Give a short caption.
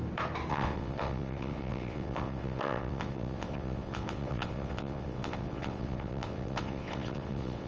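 Small precision screwdriver working a screw out of the plastic back case of a TI-83 Plus graphing calculator: sharp light clicks and taps of metal on the screw and plastic.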